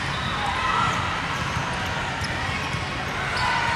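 Busy volleyball hall din: a steady wash of crowd chatter and court noise with scattered thumps of volleyballs being hit and bounced.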